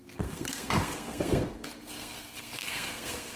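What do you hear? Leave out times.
Plastic bubble-wrap packaging rustling and crinkling in irregular bursts as parts are handled and lifted out of a cardboard box.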